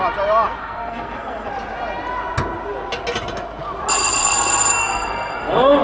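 Boxing ring bell ringing once to signal the start of round 2: a steady tone of about a second that stops abruptly, among voices in the hall.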